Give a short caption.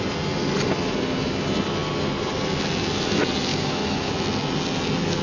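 Laser welding line at work, its head travelling along copper tubes on a solar absorber plate: a steady mechanical hum and buzz, with a few faint sharp clicks.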